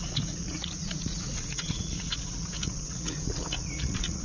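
Irregular small clicks and smacks of people chewing and eating, over a steady high insect drone.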